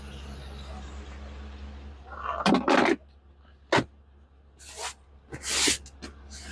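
Steady low hum of the truck's gasoline V8 idling, with a run of loud knocks and rustles in the second half as someone handles the open cab door and gets into the cab.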